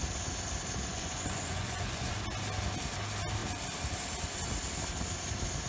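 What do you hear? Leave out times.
Turbocharged diesel engine of a Thai longtail racing boat running.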